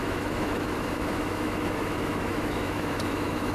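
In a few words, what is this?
motorcycle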